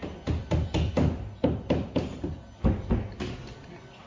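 Hammer driving nails into a drywall ceiling sheet: a quick run of sharp blows, about four a second, that stops near the end.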